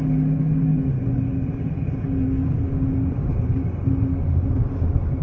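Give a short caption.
An engine running steadily at low revs.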